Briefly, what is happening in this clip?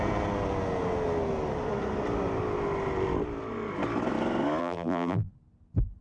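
Dirt bike engine running hard, its pitch climbing and dropping again and again as it revs up through the gears and backs off.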